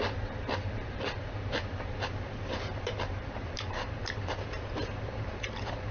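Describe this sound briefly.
Close-miked crunching and chewing of a crisp raw vegetable.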